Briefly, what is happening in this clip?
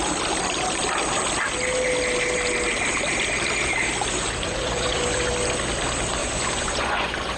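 Water trickling and running steadily. Over it come short animal calls.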